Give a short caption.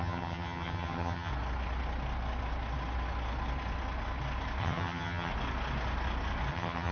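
Diesel semi-truck engine idling steadily.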